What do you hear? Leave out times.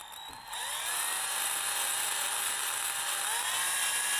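Cordless drill motor running as the bit bores a hole through a ceramic tile in low gear.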